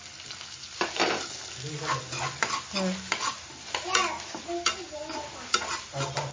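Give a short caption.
A steel spoon scraping and knocking against a non-stick kadhai in many short strokes, stirring ground spices into onions frying in hot oil, with a sizzle underneath.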